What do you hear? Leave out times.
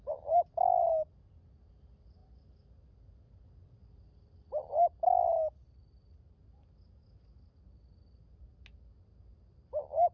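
Spotted dove cooing.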